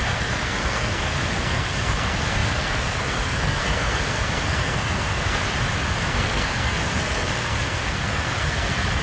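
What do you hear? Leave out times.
Turbulent, foaming floodwater rushing and churning past, a steady loud rush.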